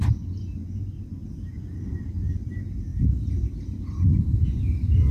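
Outdoor ambience of an uneven low rumble with faint, short bird chirps scattered through, and one sharp click under half a second in.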